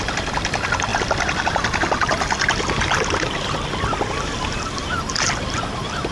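Water lapping and trickling against the hull of a fishing boat, with a dense patter of small splashy clicks in the first half and a brief hiss about five seconds in.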